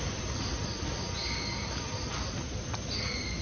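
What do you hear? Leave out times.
Steady high-pitched insect drone in forest trees.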